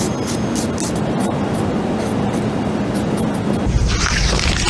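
Paper template being rubbed and peeled by hand on a plexiglass sheet: a run of short, scratchy rustles, louder and sharper near the end.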